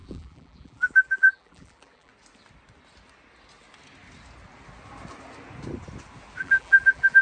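A person whistling to call a racing pigeon down off a roof and into the loft: two quick runs of short, same-pitched whistle notes, four about half a second in and about six more near the end.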